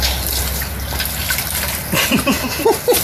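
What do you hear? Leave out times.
Hands groping in shallow muddy stream water.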